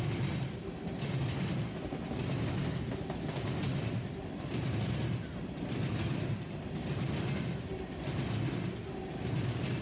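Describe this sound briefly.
Freight train led by a CN diesel locomotive passing close by.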